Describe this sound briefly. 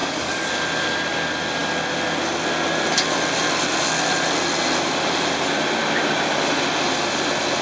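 Diesel engines of a CAT 325C crawler excavator working through a dig, swing and dump cycle, with a CAT 730C articulated dump truck running beside it: a steady engine and hydraulic drone.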